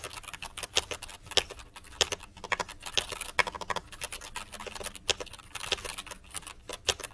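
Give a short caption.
Typing on an IQUNIX L80 Formula mechanical keyboard.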